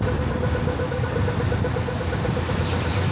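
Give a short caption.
City street traffic at an intersection.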